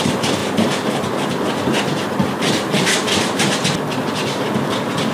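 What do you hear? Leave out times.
Paintbrush bristles scrubbing paint onto a canvas.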